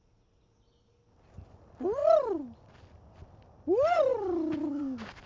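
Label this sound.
man's voice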